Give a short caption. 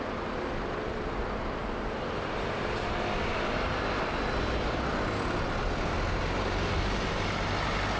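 Steady city road traffic noise.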